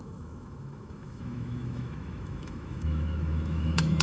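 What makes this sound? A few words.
car engine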